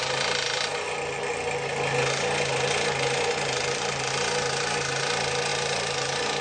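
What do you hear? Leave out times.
Scroll saw running, its blade stroking rapidly up and down as it cuts out a thick poplar spoon blank: a steady motor hum under a rasping cutting hiss. The hiss eases for a moment a few times as the piece is turned.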